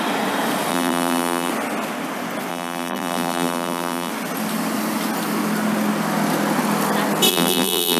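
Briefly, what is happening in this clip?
Road traffic on a wet city street: a steady hiss of tyres and engines from passing cars.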